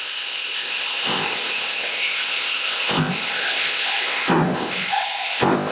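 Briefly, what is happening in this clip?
GWR 4200-class 2-8-0 tank locomotive 4270 starting a train.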